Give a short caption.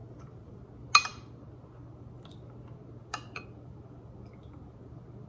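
Ceramic soup spoon clinking against dishes a few times.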